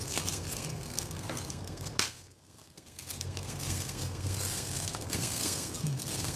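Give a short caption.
Plastic packaging crinkling and rustling as a shrink-wrapped box is handled against a plastic mailer bag.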